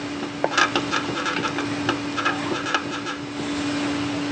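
Restaurant kitchen noise: a steady droning hum with scattered clinks and clatter of cooking work.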